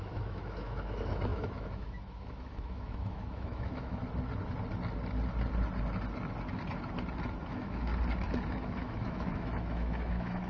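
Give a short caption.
Electric model locomotive running along garden-railway track with a goods train: a steady low rumble of motor and wheels on the rails, with a faint motor hum that comes and goes.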